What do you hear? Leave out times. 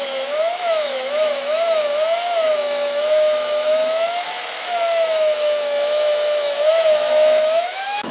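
Table saw ripping a wooden board.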